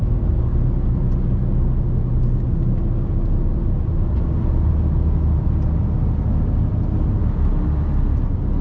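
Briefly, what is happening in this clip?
Mercedes Actros truck's diesel engine running with tyre and road noise, heard from inside the cab while driving; the engine note rises and falls a little.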